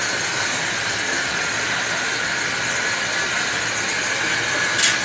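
Belt-driven metal lathe running with a tractor flywheel spinning in its chuck for facing: a steady mechanical din with a strong high-pitched hiss. There is one brief sharp click about five seconds in.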